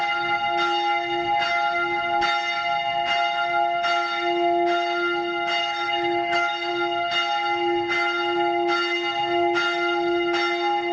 Grenoble, France - the bell in the street
Vespers is ringing at St André’s church, but, due to the process of restoration of its bell tower, the bell itself and its structure has been set in the small public passage behind the church.
This allows a very near recording, to less than 1 meter, so that one can hear, by the end, the mechanism of the clockwork.